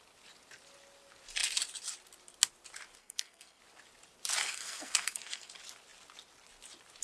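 Leaves rustling and twigs cracking as clusters of green walnuts are pulled from walnut-tree branches by hand. Two bursts of rustling, about one and a half seconds in and again a little past halfway, with a few sharp snaps between.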